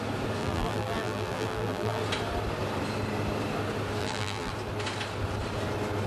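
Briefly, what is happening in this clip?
A 1993 Orion V transit bus under way, its Detroit Diesel 6V92 two-stroke V6 diesel running with a steady drone, over frequent rattles and clatter from the body and fittings.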